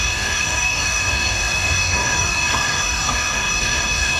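Run-Chicken automatic coop door's small electric motor running with a steady whine as it winds the sliding door slowly upward, opening on its daylight sensor.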